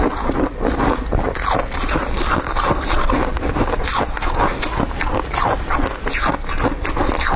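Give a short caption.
Close-miked crunching and crackling of shaved ice: gloved hands scooping and squeezing it in the tray, and bites and chewing of packed ice, a dense run of crisp crunches.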